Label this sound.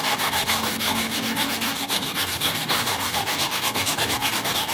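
wire brush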